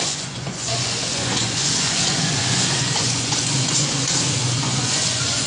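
Wooden spatula stirring and scraping grated carrots in a metal karahi, with irregular scrapes over a steady sizzle and a low hum underneath. The carrots are cooking down in the water the added sugar has released, on the way to drying out.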